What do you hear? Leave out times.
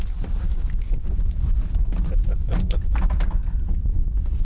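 Wind buffeting the microphone: a loud, low rumble.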